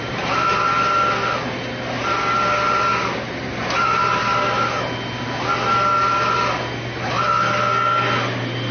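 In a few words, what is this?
printer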